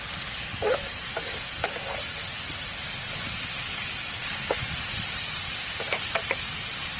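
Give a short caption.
Beef and vegetables stir-frying in a frying pan: a steady sizzle, with a few scattered knocks of a wooden spatula against the pan as the food is stirred.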